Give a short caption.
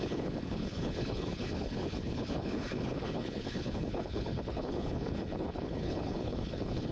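Airbus A320neo's CFM LEAP-1A turbofan engines running as the jet rolls along the runway.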